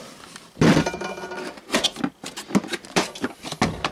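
Plastic toolbox being handled and opened: a loud knock about a second in, then a run of clicks and clinks from the lid, latches and the metal hand tools inside.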